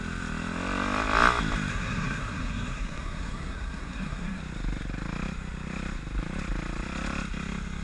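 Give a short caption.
Dirt bike engine running under way on a trail, its revs rising and falling with the throttle.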